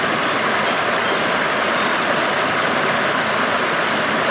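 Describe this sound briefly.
Shallow river flowing over a stony riffle: a steady rushing of water.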